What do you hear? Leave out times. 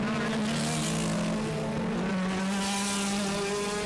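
A pack of DTM touring cars with 4-litre V8 engines going through a corner close by, several engines at once, their pitch falling and rising as they come off the throttle and accelerate away.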